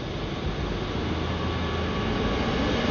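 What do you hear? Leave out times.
Small electric air pump running steadily, inflating an electric unicycle's freshly fitted inner tube, its sound growing gradually louder as it works.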